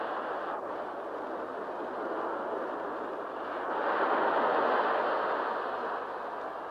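A rushing noise with no pitch that swells, eases off, and swells again about five seconds later.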